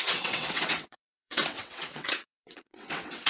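A paper instruction leaflet being folded up by hand, rustling and crinkling in several uneven bursts with short pauses between them.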